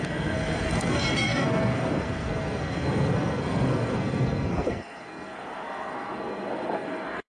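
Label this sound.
train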